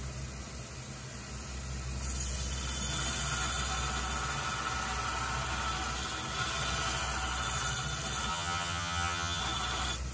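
Belt grinder motor running steadily. About two seconds in, the steel axe head is pressed to the abrasive belt and grinds with a steady hiss, cutting a new bevel on the edge, until the blade is lifted off near the end.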